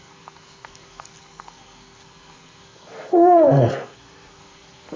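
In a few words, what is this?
voice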